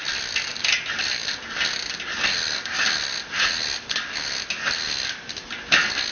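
Threaded bicycle freewheel being unscrewed from the rear hub, its ratchet pawls clicking about three times a second, a little unevenly.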